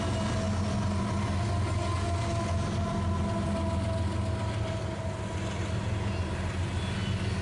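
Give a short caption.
A BNSF freight train with GE diesel locomotives, a Dash 9 leading, runs past with a heavy, steady engine rumble.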